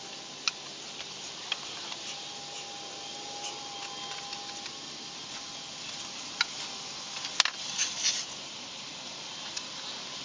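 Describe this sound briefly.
Light clicks, knocks and rustles of someone moving about on wooden boards over a leaf-strewn floor, over a steady hiss.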